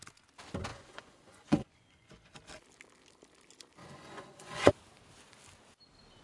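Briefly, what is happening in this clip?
Wooden logs and stones being handled and set down: sharp knocks and clunks at uneven intervals.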